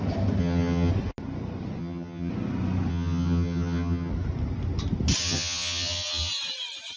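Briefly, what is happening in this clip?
A low rumbling noise.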